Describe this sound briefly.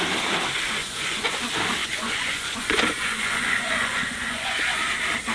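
Garden hose spray nozzle jetting water onto a plastic poultry drinker, a steady hiss of spray with a few knocks from the plastic parts being handled.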